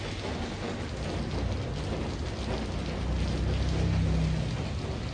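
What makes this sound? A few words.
rain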